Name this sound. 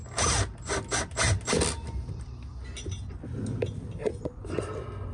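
impact driver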